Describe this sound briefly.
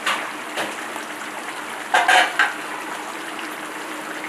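Chicken gravy simmering and sizzling in a pan with a steady hiss, with now and then a short knock or scrape of the spatula against the pan.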